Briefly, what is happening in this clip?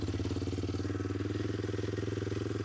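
Exhaust of a VR1 250 cc road motorcycle with the engine idling steadily: an even, bassy exhaust note from the muffler.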